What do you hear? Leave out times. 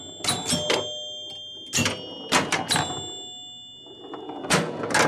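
1976 Gottlieb Target Alpha electromechanical pinball machine in play: sharp clacks of coils and relays, several with a ringing chime tone after them.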